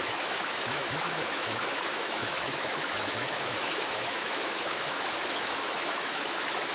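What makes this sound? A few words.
stream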